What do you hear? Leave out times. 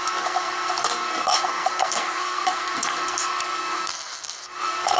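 MIG welder laying short welds on steel square tubing.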